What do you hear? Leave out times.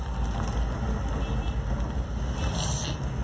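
Engine and road noise heard inside a moving road vehicle: a steady low rumble with many small rattles and clicks.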